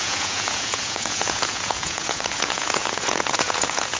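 Steady rain falling on wet ground and foliage: an even hiss dotted with many sharp, irregular ticks of close drops.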